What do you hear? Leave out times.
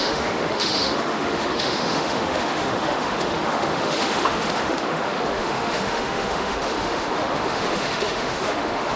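Steady rush of fast, shallow river water over stones.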